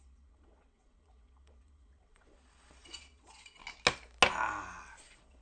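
Drinking glasses with iced cocktails knocked down onto a table: quiet liquid and glass sounds, then two sharp clinks about three and a half seconds in, followed by about a second of rustling noise and one more click near the end.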